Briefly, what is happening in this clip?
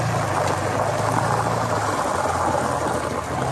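Tyre chains on the front wheel of a 3500 Heavy Duty pickup crunching and clattering over icy, slushy dirt road close to the microphone, a dense rattle of small clicks over the steady low hum of the truck's engine.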